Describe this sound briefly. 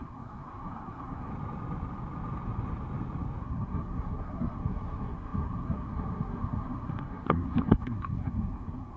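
Motorcycle running at road speed, heard from the rider's position as a steady engine drone mixed with wind rush.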